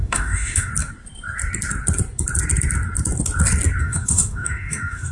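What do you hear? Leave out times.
Computer keyboard typing: scattered sharp key clicks.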